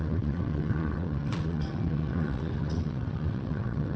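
Steady low rumble of a cruise ship's interior while the ship is under way, with a few faint clicks.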